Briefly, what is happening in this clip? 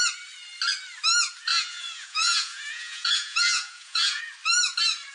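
Purple gallinule calling.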